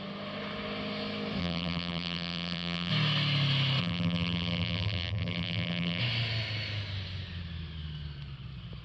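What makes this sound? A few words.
motorcycle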